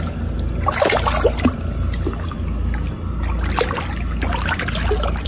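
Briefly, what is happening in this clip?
Water splashing in a shallow plastic kiddie pool as a small dog paws at a ball.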